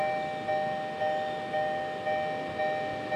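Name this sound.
level crossing bell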